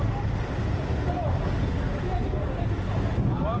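Steady vehicle and traffic rumble with faint, indistinct voices in it.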